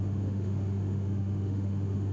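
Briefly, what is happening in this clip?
ATR 72-500's Pratt & Whitney PW127 turboprop and six-blade propeller heard from inside the cabin beside the engine, a loud steady drone with a deep unchanging hum, during the climb after takeoff.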